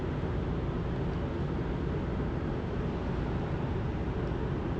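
Steady low rumble of rooftop HVAC equipment running, an even drone with no breaks.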